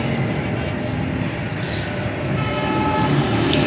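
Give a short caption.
Steady low rumble of street traffic and a vehicle engine running nearby.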